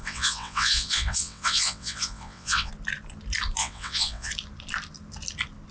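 A Shih Tzu chewing a treat: an irregular run of small crunches and clicks, several a second.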